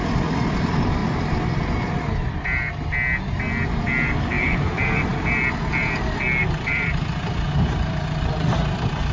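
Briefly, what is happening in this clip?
JCB 3DX backhoe loader's diesel engine running steadily.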